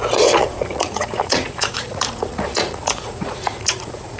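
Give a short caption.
Close-miked eating: people chewing and biting chicken pakoda and rice eaten by hand, with many small sharp mouth clicks and crunches.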